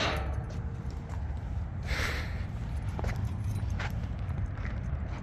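Footsteps on a concrete walkway: a few soft scuffs and faint clicks, over a low steady rumble.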